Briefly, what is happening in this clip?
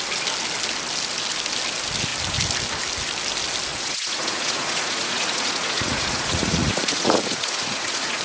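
Steady heavy rain: an even hiss of rainfall.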